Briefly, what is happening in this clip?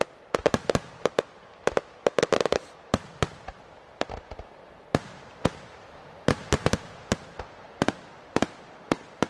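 Aerial fireworks display.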